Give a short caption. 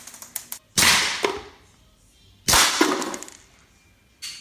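Sig Sauer 1911 CO2 BB pistol firing single shots with its blowback slide cycling, each a sharp crack.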